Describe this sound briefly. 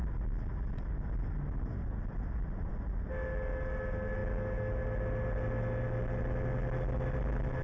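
Steady road and wind noise inside a car at highway speed.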